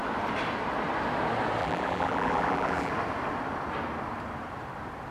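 A passing vehicle out of view: a broad rumble that swells to its loudest about halfway through and then fades, with a few faint clicks.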